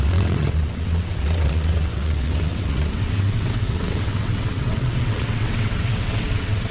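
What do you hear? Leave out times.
City traffic on a rain-soaked avenue: a steady low engine rumble with the hiss of tyres on wet pavement.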